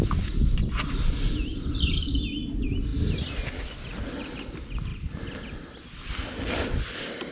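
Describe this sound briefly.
Birds singing.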